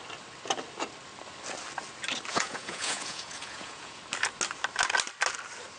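Scattered clicks and crunches close to the microphone, then a quick cluster of sharp knocks about four and a half seconds in: someone moving and handling gear right beside the camera, with no shot fired.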